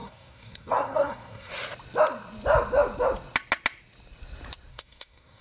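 A dog yelping and barking in three short bursts, followed by a few sharp metal clicks of tongs against an aluminium pot.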